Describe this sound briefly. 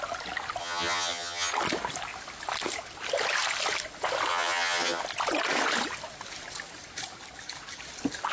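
Small spring-fed stream trickling over pebbles and leaves in shallow water, its sound swelling and fading unevenly.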